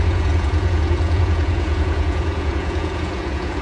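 Steady low rumble of background noise, easing slightly toward the end.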